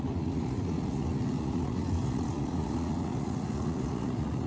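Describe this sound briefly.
A field of racing go-kart engines running together on the track, a continuous buzz that swells and eases a little as the karts circulate.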